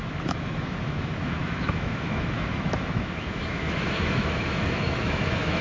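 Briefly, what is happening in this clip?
Genesee & Wyoming Australia diesel-electric locomotives, GWA005 leading, running at shunting speed: a steady engine drone with a higher whine over it, growing louder as the locomotives draw near.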